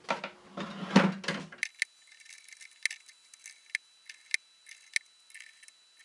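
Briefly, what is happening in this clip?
Hand ratchet wrench clicking in short runs as screws are turned into a can crusher's sheet-metal housing, with the metal parts rattling as they are handled.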